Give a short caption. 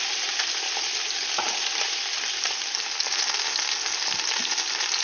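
Floured bream fillets frying in hot oil in a frying pan.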